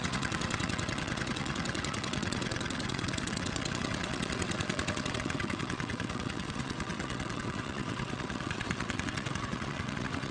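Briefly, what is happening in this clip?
Two-wheel walking tractor's single-cylinder diesel engine running steadily under load as it pulls a disc plough through wet, cloddy paddy soil, with a fast, even beat of firing strokes.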